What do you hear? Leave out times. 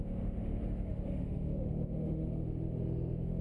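2012 Ford Mustang GT's 5.0-litre V8 heard from inside the cabin at speed on a race track. The engine pitch rises and falls as the car accelerates and slows through the corners.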